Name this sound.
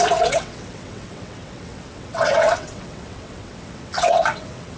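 pouring water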